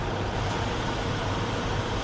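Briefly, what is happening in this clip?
Steady hum of air-conditioning units mixed with street traffic, with no single sound standing out.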